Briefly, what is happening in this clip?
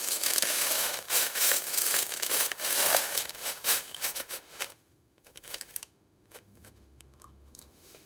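Thin sheets of freezer frost ice being stirred and scraped with a metal utensil in a plastic tub: a dense, crisp crackling and clinking of ice shards, with a few brief breaks.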